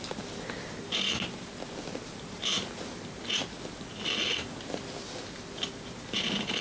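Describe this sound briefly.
Craft knife whittling the wood of a Holbein white coloured pencil by hand.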